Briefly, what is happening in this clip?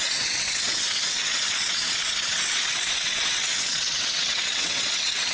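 Compressed-air Schutz gun spraying underbody sealant onto a chassis.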